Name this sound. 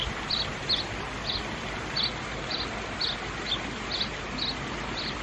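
fountain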